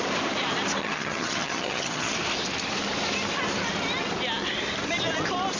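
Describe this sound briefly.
Water and wind noise around a racing 470 dinghy in choppy water, with faint, indistinct voices and a steady low hum underneath.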